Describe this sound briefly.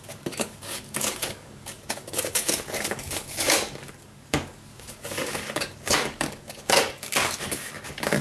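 A blade slitting packing tape on a cardboard shipping box, with irregular scraping, clicking and tearing of tape and cardboard as the flaps are worked open.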